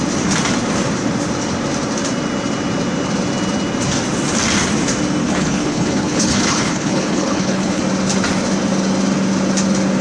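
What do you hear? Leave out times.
MAN 18.240 Enviro 300 single-deck bus heard from inside while under way.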